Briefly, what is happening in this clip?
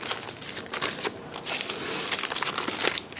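Plastic packaging around replacement clear lens covers crinkling and rustling as it is handled and opened. It comes and goes in uneven spells, with a few sharp crackles.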